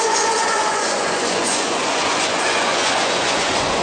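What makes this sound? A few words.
freight train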